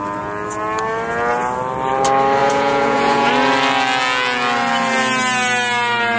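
Radio-controlled model airplane's engine and propeller buzzing through a low fly-by. It grows louder a couple of seconds in, and its pitch rises and then falls as it passes.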